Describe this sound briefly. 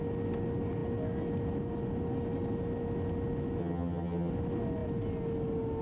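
Airbus A320 cabin noise through landing.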